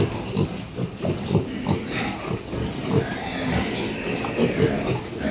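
A sow and her young piglets grunting: a quick series of short low grunts, several a second, mixed with higher piglet squeaks.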